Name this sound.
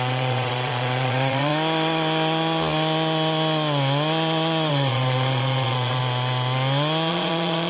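chainsaw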